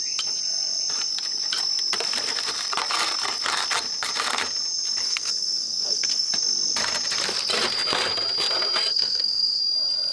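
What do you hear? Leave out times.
Aluminium foil crinkling as a foil parcel of baked food is opened, with clicks and scrapes of a knife and fork against the foil and the plate.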